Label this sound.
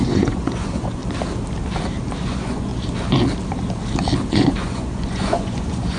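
dog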